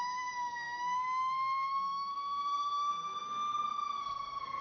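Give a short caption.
Fire engine's siren.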